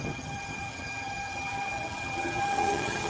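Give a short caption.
RER A MI09 double-deck electric train accelerating along the platform, its traction motors giving a whine that climbs steadily in pitch over steady electrical tones and rising rail noise.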